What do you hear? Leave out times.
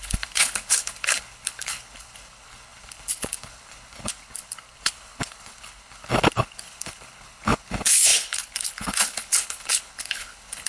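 Soviet Zorki 4 rangefinder's focal-plane shutter being worked by hand.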